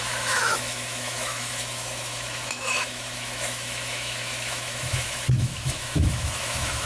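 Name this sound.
frying food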